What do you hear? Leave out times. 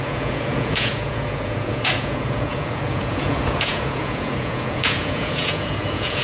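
Stick welding arc from a Classic ARC 200E inverter welder burning a 2.5 mm electrode at about 103 A: a steady crackle and hiss.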